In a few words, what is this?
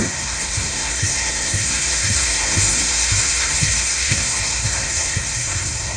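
steam engine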